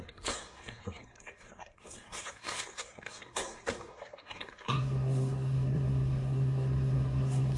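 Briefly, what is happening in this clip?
White tiger cub sucking on a milk bottle: a string of irregular wet clicks and smacks.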